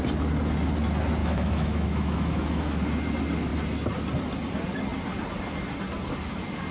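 Steady cabin noise of a parked airliner during boarding: a low hum under a rush of air. A sharp click comes just after the start and a knock about four seconds in, after which the hum drops somewhat.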